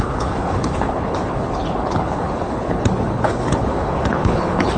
Moabit, Berlin, Germany - Football against the wire
Dad and son play intently without speaking.